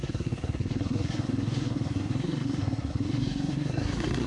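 Yamaha Raptor 125 ATV's single-cylinder four-stroke engine running at low trail speed with an even, rapid pulse, rising in pitch near the end as it picks up revs.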